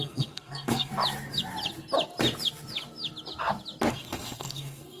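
Sharp knocks about every second and a half as a blade chops into a peeled jackfruit, splitting it apart. Many short, high, falling bird peeps run underneath.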